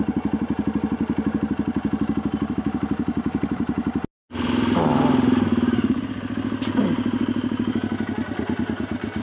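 Small engine running steadily with an even, fast pulse, cutting out briefly a little before halfway.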